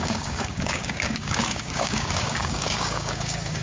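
Tilapia thrashing and splashing in a landing net as it is scooped through the water of a mesh keep net, giving many irregular splashes and slaps of water. A low steady hum runs underneath.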